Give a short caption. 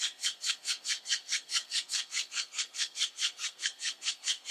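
Black woodpecker nestlings begging at the nest hole.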